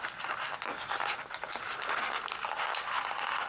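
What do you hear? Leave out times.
Sheet of kami origami paper rustling and crinkling under the fingers as a curved fold is pressed in, with many small sharp crackles.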